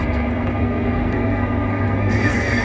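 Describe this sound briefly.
A metal lathe runs with a steady whine while a boring bar cuts an internal thread inside a steel hydraulic cylinder barrel.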